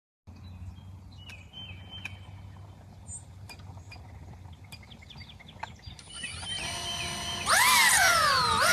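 DJI Avata FPV drone's four ducted-propeller motors spinning up from the ground: a high whine starts about two-thirds of the way in and swells, then climbs sharply and eases back twice as the throttle is blipped before lift-off. Before that, only a faint outdoor background with a few small ticks and chirps.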